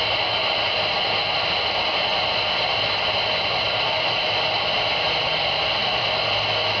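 AM CB radio on channel 22 putting out steady, loud static hiss through its speaker, with a faint low hum underneath.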